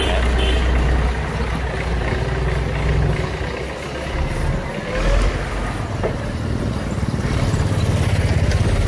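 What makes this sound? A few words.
tractor engine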